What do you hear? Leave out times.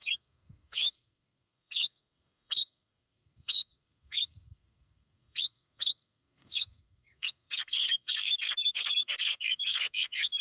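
Javan mynas calling.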